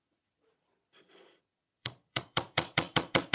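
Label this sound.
hammer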